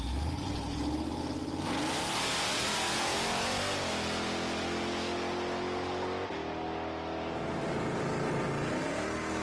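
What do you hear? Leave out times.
Supercharged, cammed 5.7 Hemi V8 of a 2011 Ram 1500 R/T on a drag-strip run.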